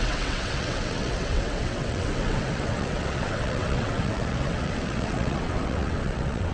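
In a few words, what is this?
ocean waves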